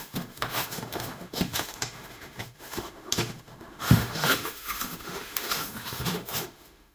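Cardboard carton being opened by hand: flaps pulled apart and the box rubbed and knocked against a wooden table, with a louder thump about three and a half seconds in. The handling noise stops about a second before the end.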